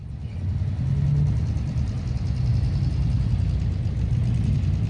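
Car engines running at low revs as cars roll slowly past in a line, a steady low rumble that swells briefly about a second in.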